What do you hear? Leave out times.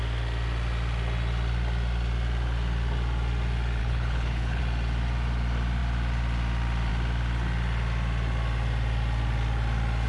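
Yanmar compact diesel tractor with a rear PTO rototiller, its engine running steadily.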